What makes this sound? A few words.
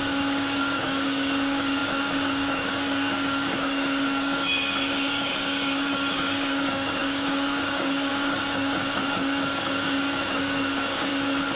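blender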